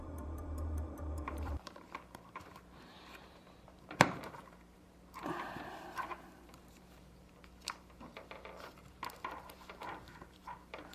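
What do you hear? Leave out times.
Clicks, taps and small knocks of parts being handled on a wooden toy-car chassis and workbench.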